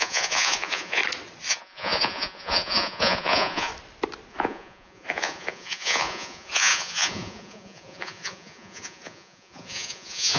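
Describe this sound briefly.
A small clear plastic bag of rhinestones being handled by a gloved hand, crinkling and rustling in short irregular bursts of clicks.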